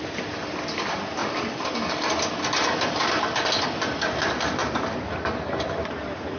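Rapid, irregular metallic clattering from a hand truck carrying a gas cylinder as it rolls over cobblestones, loudest in the middle and fading out near the end.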